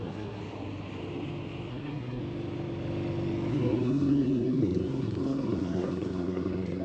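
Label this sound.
vehicle engine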